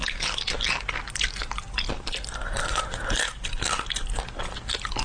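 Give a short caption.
Close-miked eating: irregular crunching and crackling as cooked crayfish shells are bitten and picked apart, with chewing in between.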